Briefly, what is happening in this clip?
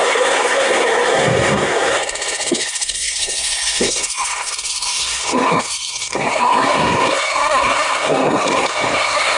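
Small metal lathe spinning a steel hammer head while abrasive paper is held against it, a steady scraping hiss over the lathe motor's faint whine.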